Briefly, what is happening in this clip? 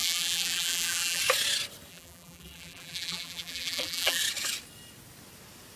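Losi Micro Trail Trekker RC crawler's small electric motor and gear train whirring as it is driven, first in short bursts of throttle.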